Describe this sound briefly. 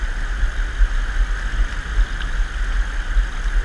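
Steady rushing of river current, with a constant low rumble underneath.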